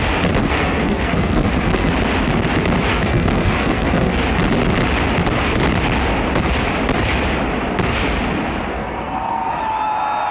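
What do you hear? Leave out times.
Kerala temple-festival firework barrage (vedikettu): firecrackers exploding in rapid succession, so dense that the blasts run together into one continuous loud rumble and crackle.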